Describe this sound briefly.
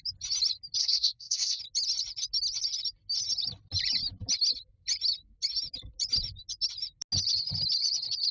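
Common myna nestlings begging for food.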